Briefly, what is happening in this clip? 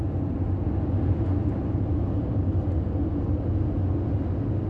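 Van driving at motorway speed, heard from inside the cab: a steady low drone of engine and tyres on the road.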